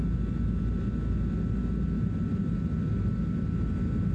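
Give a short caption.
Airliner turbofan engine heard from inside the cabin during the climb after takeoff.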